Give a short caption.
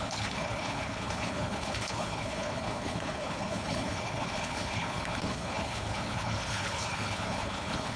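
Blue crab, prawns and noodles sizzling in a hot wok over a steady low hum, with a sharp click now and then as the spatula strikes the wok.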